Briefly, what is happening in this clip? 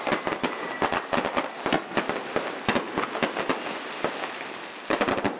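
Fireworks display heard from a distance.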